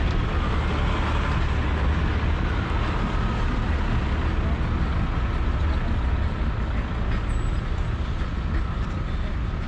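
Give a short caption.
Street traffic.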